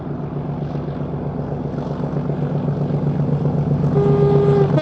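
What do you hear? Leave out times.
Class 37 diesel locomotive's English Electric V12 engine drone growing steadily louder as it approaches under load with a train of hopper wagons.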